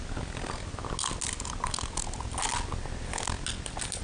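King crab shell being cracked and pulled apart by hand: a run of sharp, irregular crackles and snaps starting about a second in.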